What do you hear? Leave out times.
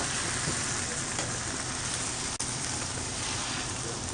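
Potatoes deep-frying in hot oil in a cast-iron Dutch oven, very nearly done: a steady sizzle, with a few light clicks from a spatula turning eggs in a skillet.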